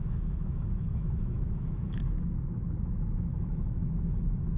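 Steady low rumble of road and engine noise inside a 2016 Chevy Cruze cabin cruising at about 64 mph, the car holding its speed on cruise control.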